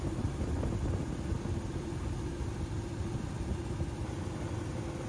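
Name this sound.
helicopter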